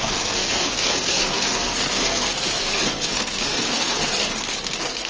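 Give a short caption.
Very heavy rain with some small hail beating on a car's roof and windshield, heard from inside the car as a dense, steady downpour.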